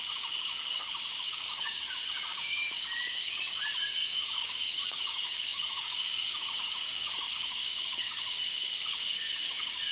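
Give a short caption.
Evening insect chorus: a steady high shrilling.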